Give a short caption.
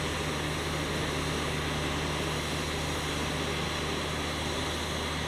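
Heavy diesel engine of earthmoving machinery running steadily, a constant low drone with no breaks.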